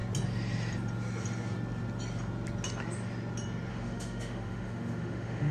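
Serving spoons clinking against small ceramic bowls and a plate, a few scattered light clinks over a steady low hum.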